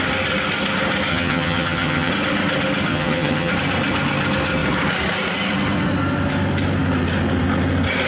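Komatsu PC200 hydraulic excavators' diesel engines running steadily as the machines dig into limestone, a continuous heavy engine drone with a dense noisy layer on top that eases a little near the end.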